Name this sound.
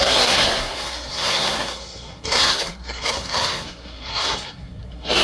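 rubbing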